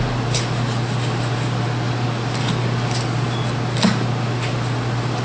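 Magic: The Gathering cards being handled and sorted by hand: a few short clicks and taps of cards against each other, the loudest just after the start and another about three and a half seconds in, over a steady low hum.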